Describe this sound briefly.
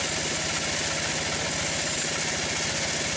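Large band sawmill running steadily, its blade sawing lengthwise through a big log.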